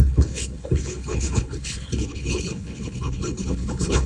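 Pen writing on paper: faint, irregular scratching strokes.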